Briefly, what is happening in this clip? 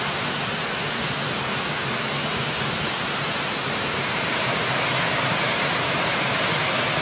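A cleaver chopping through grilled, glazed meat onto a wooden cutting board.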